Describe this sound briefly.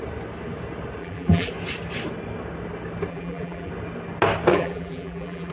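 Steady rumbling background noise, with a few sharp knocks.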